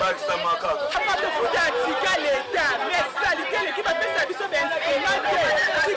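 Speech only: a man talking to the camera, with other voices chattering around him.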